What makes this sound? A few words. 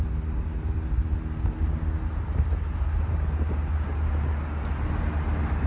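car engine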